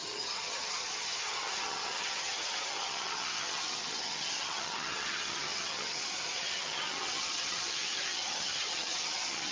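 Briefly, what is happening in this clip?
Bosch AdvancedVac 20 wet/dry vacuum cleaner switched on.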